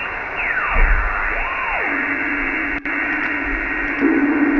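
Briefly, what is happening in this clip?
Noisy radio-style audio played through an ADAU1701 DSP board's delay-and-subtract noise filter: hiss cut off above about 3 kHz, with a whistling tone that glides up and down several times.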